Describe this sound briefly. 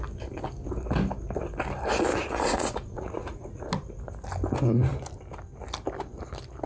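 Close-miked wet chewing and lip-smacking as a mouthful of menudo tripe soup scooped up with a tortilla is eaten, with many small clicks of the mouth.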